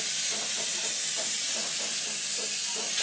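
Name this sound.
steam locomotive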